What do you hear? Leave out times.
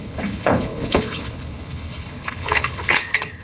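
Scattered metal clanks and knocks as a floor jack is slid into place under a truck's lower control arm with its coil spring set on it.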